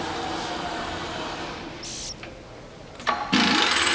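Trak DPM mill's spindle running in the low range, its hum dying away over the first two or three seconds. Near the end there is a sharp click and a short burst of loud air-and-metal noise from the power drawbar working.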